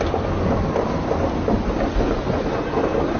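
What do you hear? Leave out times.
Heavy rainstorm: steady rain.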